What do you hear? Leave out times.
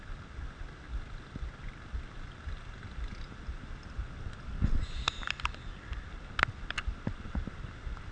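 Steady heavy rain falling on a pond and the brush around it.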